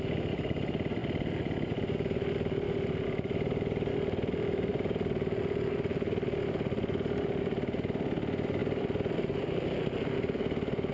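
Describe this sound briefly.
Dirt bike engine running at steady, nearly constant revs, with its note holding an even pitch.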